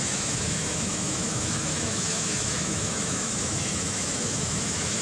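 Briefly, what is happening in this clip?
Flatbed laser cutting machine cutting sheet metal: a steady loud hiss of assist gas from the cutting head with a low rumble underneath.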